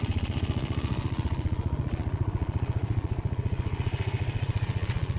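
An engine idling steadily nearby: a low, even pulsing that does not change in speed or level.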